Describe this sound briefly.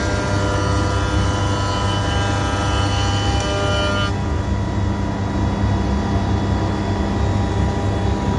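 SCM L'Invincible TI 5 spindle moulder running steadily with its SCM Formula 48 power feeder, a constant hum with several steady tones.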